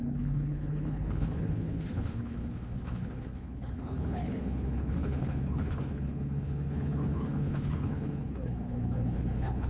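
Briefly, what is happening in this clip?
Diesel engine of a service bus heard from inside the passenger saloon as the bus drives along, its note stepping up and down in pitch several times through the gear changes, with light rattles and knocks from the bodywork.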